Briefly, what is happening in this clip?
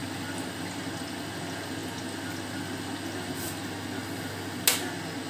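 Steady low kitchen hum under oil heating in a kadai, with three sharp clicks of a steel slotted spoon against the pan.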